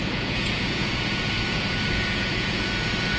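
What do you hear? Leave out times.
Steady hum and hiss of workshop machinery running.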